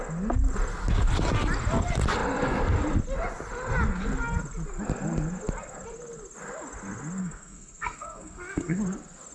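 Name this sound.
animal calls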